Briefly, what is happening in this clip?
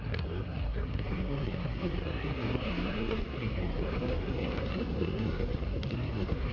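Subaru Impreza rally car's flat-four engine pulling along a gravel stage, heard from inside the car, over the steady noise of tyres on loose gravel.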